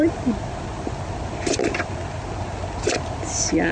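Utility box cutter slitting the tape on a cardboard shipping box: two short, sharp cutting sounds, one about two seconds in and a second, fainter one about a second later.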